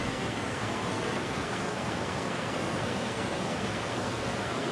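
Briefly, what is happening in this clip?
Steady rush of a rocky mountain stream, water running over stones and a small cascade, unbroken throughout.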